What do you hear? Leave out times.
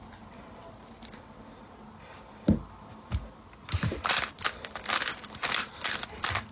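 A 3x3 speed cube being turned fast, its layers clicking in quick runs of turns.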